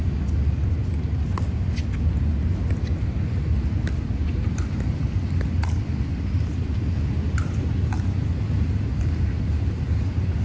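Pickleball paddles striking the plastic ball: sharp pops every second or so during the rally, some fainter ones from neighbouring courts. Under them runs a steady low rumble, the loudest thing heard.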